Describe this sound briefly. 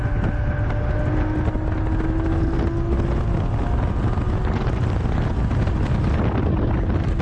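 Porsche 718 Cayman GT4's 4.0-litre flat-six with a modified exhaust, heard from inside the cabin while driven hard on track. It climbs in pitch and drops back several times as it revs up and comes off the throttle.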